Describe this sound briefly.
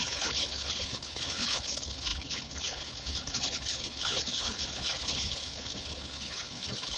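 Heavy rain pattering on the car's roof and windshield, heard from inside the car, a dense hiss with many small irregular taps.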